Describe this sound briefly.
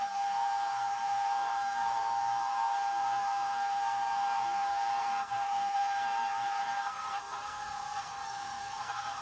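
Homemade metal lathe turning a steel shaft while the cutting tool takes a pass.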